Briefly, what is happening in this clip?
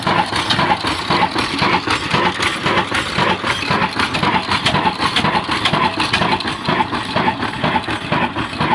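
Old Ruston horizontal single-cylinder diesel engine running steadily, with a fast, even mechanical clatter from the engine and the belt-driven flour mill.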